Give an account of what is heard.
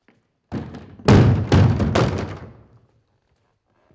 Sound effects > Objects / House appliances
OBJHsehld trashcan knocked Fallen
Empty trash can knocked over.
can, garbage, knocked, over, Trash